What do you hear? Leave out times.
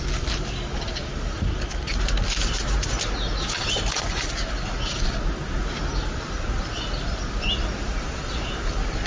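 Garden ambience: faint bird calls over a steady low breeze rumble.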